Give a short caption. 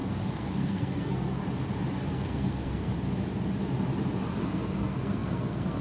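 Lockheed C-130 Hercules turboprop engines running on the ground: a steady drone with a faint high whine.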